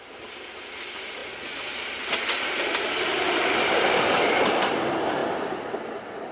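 Diesel locomotive running light past at close range, its engine and running noise swelling to a peak about three and a half to four and a half seconds in and then fading. Sharp clicks of wheels over rail joints come twice as it passes.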